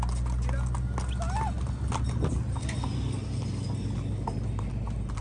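Hooves of several ridden horses walking, an uneven clip-clop of many quick hoof strikes on hard ground, over a low steady hum.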